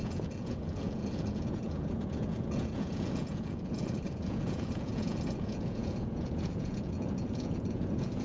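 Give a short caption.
A vehicle driving along a road, heard from inside the cabin: steady engine and road noise.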